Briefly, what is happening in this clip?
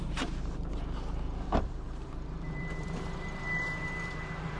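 Car engine running with a steady low hum, with a few sharp clicks.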